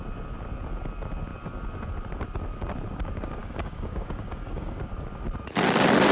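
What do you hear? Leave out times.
Helicopter rotor and turbine noise during a water-bucket firefighting drop. It starts as a steady, muffled hum with a faint whine.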